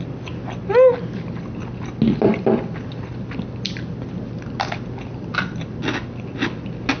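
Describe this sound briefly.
Close-miked eating of noodles.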